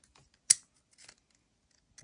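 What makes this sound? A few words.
knife parts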